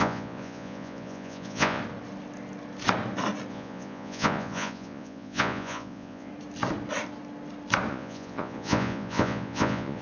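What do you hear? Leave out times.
Chef's knife chopping leafy greens on a cutting board.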